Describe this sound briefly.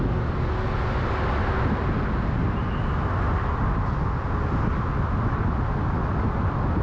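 Steady road noise of a moving car: a continuous low rumble of engine and tyres on the road.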